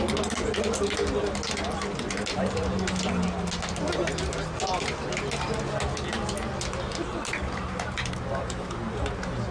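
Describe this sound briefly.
Players' hands slapping together in quick, irregular sharp claps as the two teams greet each other along a line. Under them run indistinct distant voices and a steady low hum.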